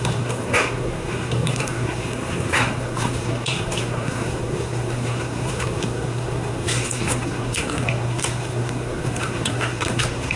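Close-miked eating of chicken wings: scattered short, sharp mouth smacks and clicks of biting and chewing, over a faint steady low hum.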